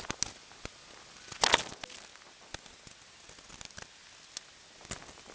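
Snow being raked off a roof with a long-handled roof rake: irregular crunching and scraping bursts as the rake works into the packed snow, loudest about one and a half seconds in and again near the end.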